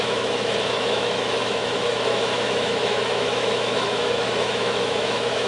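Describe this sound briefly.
Dayton horizontal bandsaw running steadily through a cut, its blade fully engaged in the part and feeding down slowly, with a constant motor hum beneath the cutting noise.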